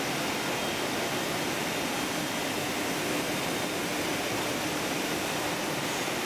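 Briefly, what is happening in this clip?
Double twist bunching (stranding) machine running at speed: a loud, steady rushing noise with faint steady tones mixed in.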